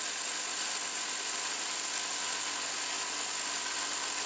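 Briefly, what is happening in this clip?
NETCO twin-cylinder high-speed model marine steam engine running fast on very wet steam: a steady rush of exhaust and steam hiss, with steam leaking around the piston valve's untightened gland.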